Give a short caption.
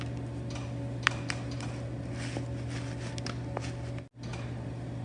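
Steady low machine hum in a kitchen.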